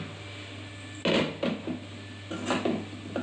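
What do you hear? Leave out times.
Kitchen clatter.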